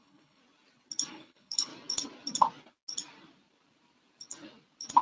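Computer mouse clicking: a string of short, sharp clicks at an uneven pace, some in quick pairs.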